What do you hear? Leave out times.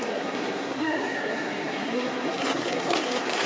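Thin plastic fish-shipping bags crinkling and rustling as hands handle and unwrap them in a styrofoam-lined box.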